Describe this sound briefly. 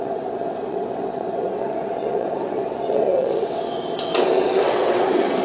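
Henglong Tiger I RC tank's sound unit playing its simulated engine idle, a steady hum, while the tank sits still and smoking.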